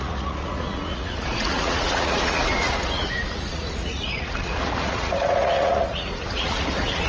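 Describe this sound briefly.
Loud rushing water noise with a few short high chirps.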